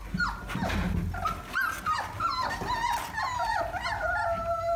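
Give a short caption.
Labrador puppies scratching and bumping against the sides of a cardboard box as they try to climb out.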